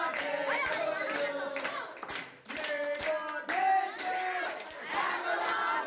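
A group of teenagers singing and chanting together loudly while clapping along to a steady beat, with a brief lull about halfway.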